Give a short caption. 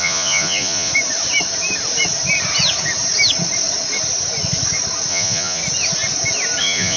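Outdoor grassland ambience: a steady high-pitched insect drone.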